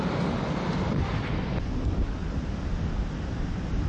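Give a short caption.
Steady rushing of a mountain stream.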